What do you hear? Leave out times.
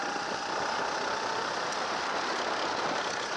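Sodikart RT8 rental kart's single-cylinder four-stroke engine running at speed, its pitch wavering up and down through the corners.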